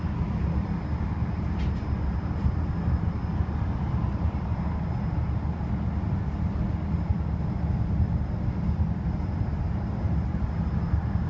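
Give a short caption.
Wright StreetDeck double-decker bus cruising at motorway speed, heard from inside the cabin: a steady low drone of engine and road noise, with a faint steady high whine above it.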